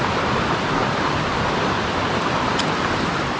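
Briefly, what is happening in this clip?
Steady rushing outdoor noise, with a few short sharp clicks scattered through the first two-thirds.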